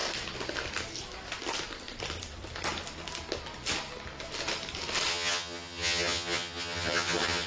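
Brown kraft paper wrapping being handled and torn open from around a book, crinkling and rustling in irregular crackles.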